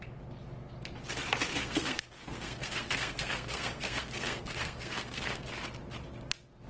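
Thin plastic drink bottle crinkling as it is handled and shaken close to the microphone. It is a dense, rapid crackling that starts about a second in and stops about a second before the end.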